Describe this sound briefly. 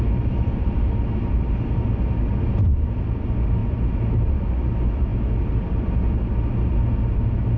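Steady low rumble of a car driving at road speed, heard inside the cabin.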